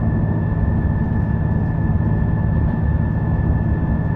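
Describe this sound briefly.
Shigaraki Kohgen Railway SKR310-series diesel railcar SKR311 running at steady speed, heard from inside the car. A low engine drone and the noise of wheels on rail hold level throughout, with a thin steady high whine.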